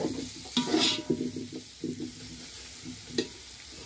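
A metal spoon stirs and scrapes onion, tomato and spice masala around a steel pot while it sizzles and fries. A few sharper clinks stand out, the loudest about a second in.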